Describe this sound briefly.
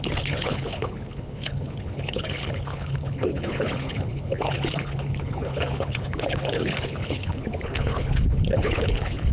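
Kayak being paddled: repeated paddle splashes and water lapping against the hull, picked up by a camera on the bow deck.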